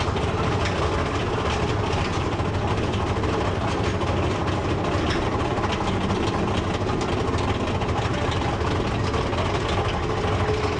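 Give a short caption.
Mine-train roller coaster running along its track, heard from aboard the car: a steady rumble and rattle of wheels and cars.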